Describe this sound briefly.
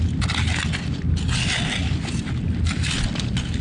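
Metal hand trowel digging for clams in a shell-covered beach: the blade scrapes and crunches through mussel and barnacle shells and wet gravel in many uneven strokes.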